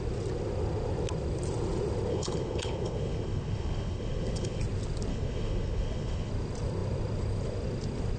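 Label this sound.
knocks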